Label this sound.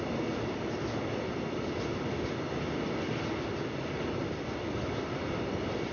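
freight train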